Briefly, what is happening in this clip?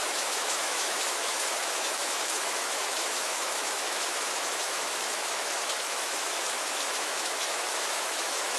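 Heavy rain falling steadily: an even hiss of countless drops with fine patter, unchanging throughout.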